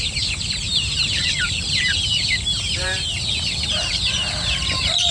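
A flock of kampung chicken chicks peeping all the while in many short, high, falling chirps, with a lower cluck about three seconds in and a few louder calls around five seconds, as the birds feed together.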